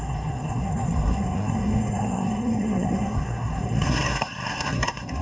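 BMW Z3 Coupe's straight-six engine pulling hard, heard from inside the cabin with tyre and road noise. About four seconds in, the engine note briefly drops away and a harsh, rapidly repeating clatter runs for about two seconds: the tyres running over the track's edge as the car runs out of road close to the guardrail.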